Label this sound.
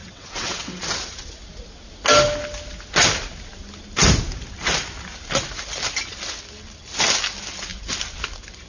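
machete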